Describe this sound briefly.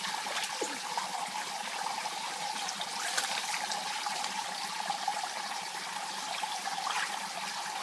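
Small forest stream trickling and splashing over rocks, a steady rush of water.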